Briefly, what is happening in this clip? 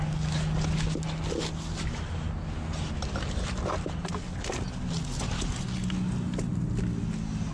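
Boots and a gloved hand shifting loose shoreline rocks: scattered knocks and clacks.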